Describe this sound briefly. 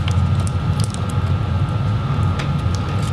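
A steady low hum throughout, over small scattered clicks and scratches of fingers and a plastic pry tool working at a laptop's adhesive-held Wi-Fi antenna cables and ribbon cables.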